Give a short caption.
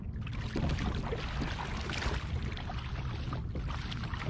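Wind rumbling on the microphone and water lapping against a kayak on open water.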